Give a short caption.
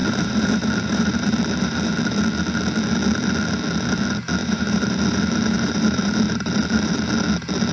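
Maxtor Atlas 10K V (8J300S0, 300GB, 10,000 rpm SAS) enterprise hard drive running a random seek test: loud, continuous rapid head-seek chatter over steady whining tones.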